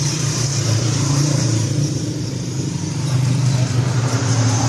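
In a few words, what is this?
diesel engine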